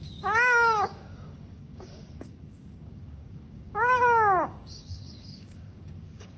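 A cat trapped down a floor drain meowing twice, about three seconds apart, each meow a cry that rises and then falls in pitch.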